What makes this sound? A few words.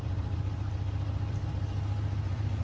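boat engine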